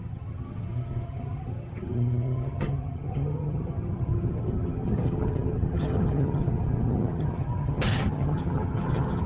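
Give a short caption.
Toyo Denki early GTO VVVF inverter of a Hakodate 3000-series tram pulling away.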